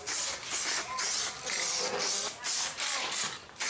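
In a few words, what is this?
spray can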